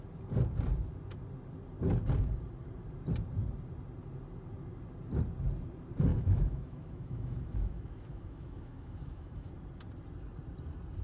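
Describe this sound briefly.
Steady low rumble of a car driving, heard from inside the cabin.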